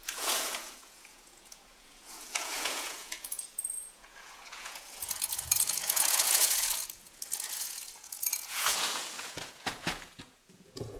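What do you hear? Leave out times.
Dry O-shaped cereal poured from a box into a bowl, rattling in several long pours.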